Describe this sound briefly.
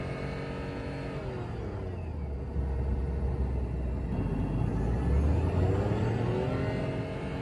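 Nissan Serena e-POWER's 1.4-litre three-cylinder engine running as a generator under acceleration, recorded in the engine bay, over the whine of the electric drive.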